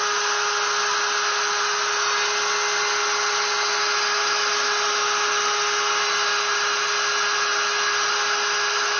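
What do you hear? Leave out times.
GP10050 CNC milling machine's spindle running with a steady high whine as a small end mill cuts 1.5 mm brass sheet, with a constant hiss over it.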